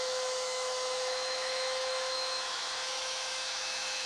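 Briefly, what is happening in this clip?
Table-mounted trim router with a quarter-inch core box bit, running at a steady high whine while routing a half-round groove in wood.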